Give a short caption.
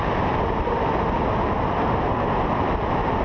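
Wind rushing over a camera mounted on a hang glider's wing in flight: loud, steady wind noise on the microphone, with a faint steady tone running through it.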